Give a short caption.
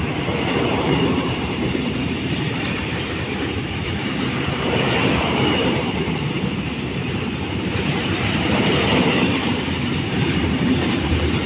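Long container freight train passing close by, its wagons' wheels rolling over the rails.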